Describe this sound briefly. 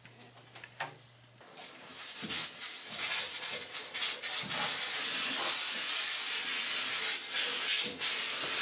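Hands-on work on a 1966 Austin Mini Moke's steel body.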